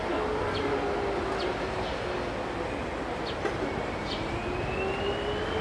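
Outdoor background ambience: a distant tone that slides slowly down in pitch and back up again, with a second, higher tone rising near the end, under short high chirps repeating about twice a second.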